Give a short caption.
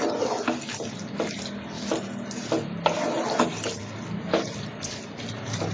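A wooden spatula stirring whole moong dal, chicken and water in a non-stick pan: wet sloshing and scraping with light knocks against the pan.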